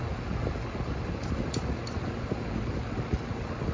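Fork and spoon clinking lightly against a plate a few times, about one and a half to two seconds in, over a steady rushing noise with a low rumble.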